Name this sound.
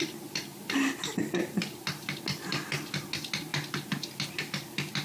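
cat pawing glass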